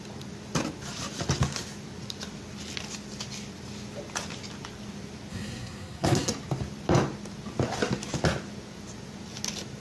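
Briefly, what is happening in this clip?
Cardboard shipping box and plastic bubble wrap rustling and crinkling as they are handled and unwrapped by hand, in irregular bursts with scattered sharp crackles.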